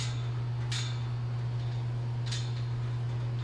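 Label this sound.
goat pen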